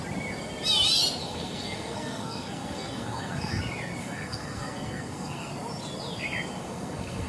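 Tropical forest ambience: small birds giving short, scattered chirps and calls over a low, steady background rumble, with one louder, brief call about half a second in.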